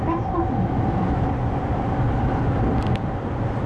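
Interior running noise of an E231 series commuter train under way: a steady low rumble of wheels on rail with a steady whine held over it, and a short click a little after three seconds.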